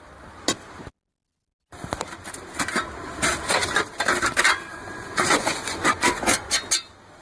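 After a brief dropout, a metal shovel blade strikes and scrapes dry, stony soil in a quick, irregular run of knocks and scrapes as a planting hole is dug.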